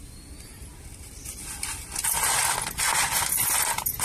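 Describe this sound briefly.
Hard-shelled crab pieces clicking and rattling against a stainless steel dish as they are tossed by hand in salt and turmeric.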